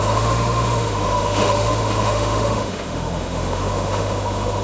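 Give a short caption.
JCB 3DX backhoe loader's diesel engine running as the machine works, its note rising and dropping several times as the load changes, with a few sharp knocks in the later part.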